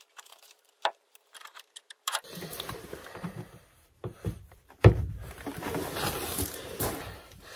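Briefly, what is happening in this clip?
Hand-operated PEX A expansion tool squeezed on a pipe end.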